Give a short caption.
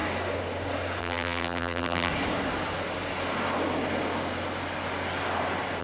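Aircraft engines at close range.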